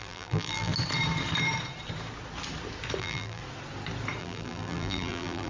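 Wire mesh strainer clinking against a bowl as fried potato chips are tipped out of it: a cluster of sharp ringing clinks and rattles starting about half a second in and lasting some three seconds, then a few scattered light ticks.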